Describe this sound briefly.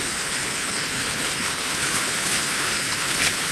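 Outdoor field ambience: a steady high-pitched insect buzz.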